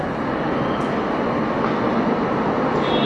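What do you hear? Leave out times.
Steady rushing background noise on an open remote-guest microphone line, slowly getting louder.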